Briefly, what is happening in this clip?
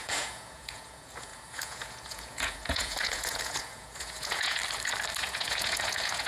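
Plastic jelly-drink cups handled in gloved hands over a steel pan: clusters of sharp clicks and taps as the cups are knocked and set down.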